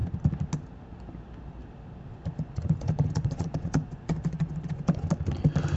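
Typing on a computer keyboard: quick runs of key clicks, breaking off for about a second and a half near the start, then resuming.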